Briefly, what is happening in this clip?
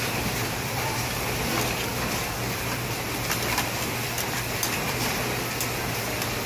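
Steady mechanical hum with an even hiss, like a kitchen fan or appliance running.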